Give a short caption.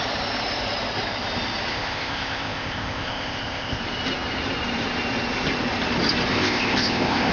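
Diesel locomotive passing with its train of coaches.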